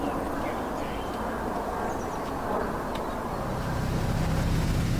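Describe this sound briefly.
Outdoor ambience by a canal lock with a few short bird calls.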